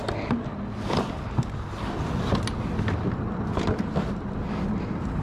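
Sharp plastic knocks and clatter, about six in all and spaced irregularly, as a cooler lid and gear are handled in a small plastic boat. A steady low rumble runs underneath.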